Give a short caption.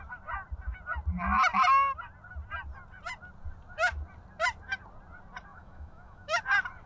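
Geese honking as a flock comes in over the decoys.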